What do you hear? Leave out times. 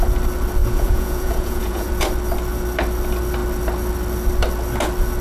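A handful of sharp, scattered clicks as DDR memory sticks are pressed into a Power Mac G5's memory slots and the slot retaining clips snap shut, over a steady low hum.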